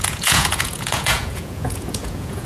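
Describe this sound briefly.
Stainless steel cake ring being lifted off a baked puff-pastry crust.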